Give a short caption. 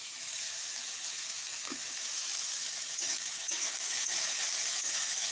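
Thin-cut potato sticks sizzling as they fry in hot oil in a metal pan, stirred with a spatula that gives scattered scrapes and taps against the pan.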